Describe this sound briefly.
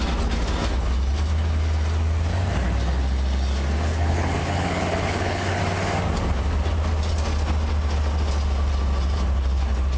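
First-generation Chevy 350 small-block V8 with Vortec heads running as the car drives, heard from inside the cabin: a deep, steady drone.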